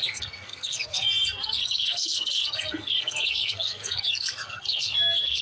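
A flock of budgerigars chirping and warbling together: a dense, continuous high twittering chatter that gets louder about half a second in.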